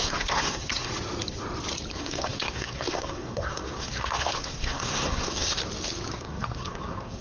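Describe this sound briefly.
Water splashing and sloshing in irregular bursts, with small trickles and drips in between.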